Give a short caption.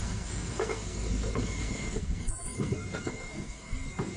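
Fully automatic N95 cup mask machine running.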